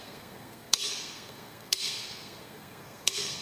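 Rocker power switch on a light microscope being clicked on and off: three sharp clicks about a second apart, each followed by a brief fading hiss.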